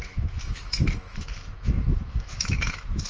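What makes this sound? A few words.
spray paint can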